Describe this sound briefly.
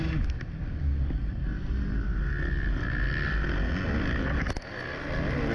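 Motocross bike engine heard on board during a race, revving up and down over and over through the gears and corners, dipping briefly a few times when the throttle is shut.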